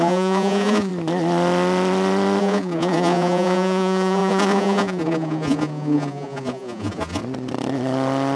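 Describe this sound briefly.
Motorcycle engine heard from on the bike, climbing in pitch as it accelerates.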